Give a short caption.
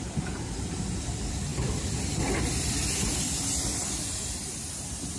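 Steam train's passenger coaches rolling past close by, wheels rumbling with scattered clicks, and steam hissing.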